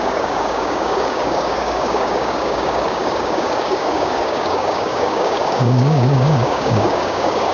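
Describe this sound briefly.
Shallow river running over a stony bed and around stepping stones: a steady rushing of water.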